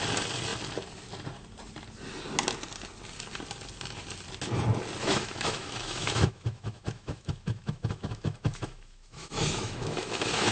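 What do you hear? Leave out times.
Close-up crunching and chewing of dyed chalk blocks: dense, irregular crackly crunches.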